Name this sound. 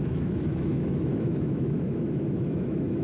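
airliner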